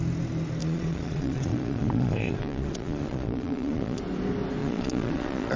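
Street traffic with motor vehicle engines running past, a steady low engine note that shifts in pitch a couple of times.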